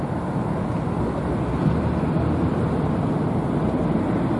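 Steady low rumble of a passing cement carrier under way, with no sudden sounds.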